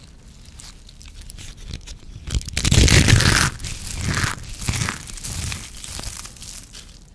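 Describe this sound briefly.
Hands crushing and squeezing handfuls of crispy dry soap flakes and curls, a crunching and crackling that comes in bouts with quieter rustling between.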